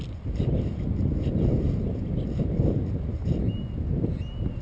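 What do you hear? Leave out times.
Wind buffeting the microphone in uneven gusts.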